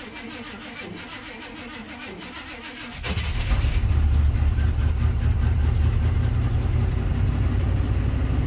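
1986 Chevy K30's 305 small-block V8 turning over on the starter with an even cranking rhythm in a cold start at about 12 °F. It fires about three seconds in, then runs steadily.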